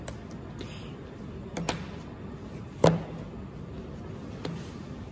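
A few light knocks and taps as things are handled and set down on a desk, the sharpest about three seconds in, over steady room noise.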